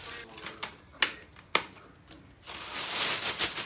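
Black plastic bag rustling as handfuls of potting soil drop into it, with two sharp clicks a little over a second in. Near the end the bag crackles loudly as it is gathered up and lifted.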